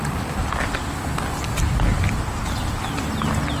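A toddler's light, irregular footsteps in plastic sandals on asphalt, over a low steady outdoor rumble.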